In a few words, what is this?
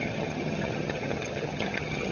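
outdoor ambience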